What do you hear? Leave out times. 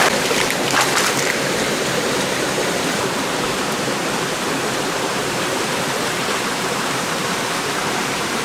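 Steady rushing of a shallow stream's water running over rocks and small cascades.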